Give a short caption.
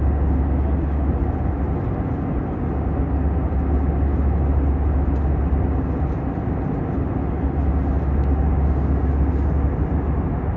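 Steady airliner cabin noise at cruise: the turbofan engines and rushing airflow, heard from a window seat as a loud, even, deep drone with a steady hum over it.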